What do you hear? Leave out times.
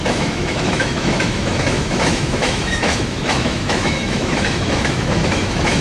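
Empty coal hopper cars of a CSX freight train rolling past on the rails: a steady rumble of steel wheels with a constant run of clicks and rattles.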